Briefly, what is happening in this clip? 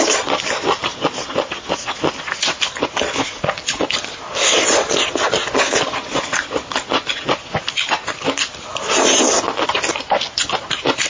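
Close-miked eating.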